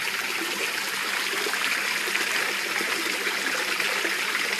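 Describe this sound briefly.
Small garden pond fountain running: water trickling and splashing steadily into the pond.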